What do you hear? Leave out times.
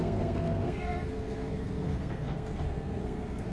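City bus engine running and road noise heard from inside the bus cabin, a steady low rumble.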